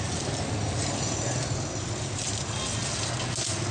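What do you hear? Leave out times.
Cleaver chopping roast pork on a chopping block.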